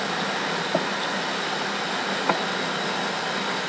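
Steady background hiss with two faint light taps, about a second in and again midway, from a spoon turning pasta and tuna in an enamel baking dish.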